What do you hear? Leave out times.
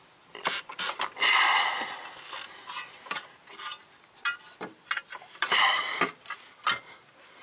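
Irregular metal clicks, clinks and scrapes of a wrench and steel suspension parts as a car's lower ball joint is worked into its spindle.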